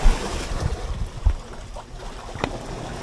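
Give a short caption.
Wind buffeting the microphone over the rush of sea waves washing in.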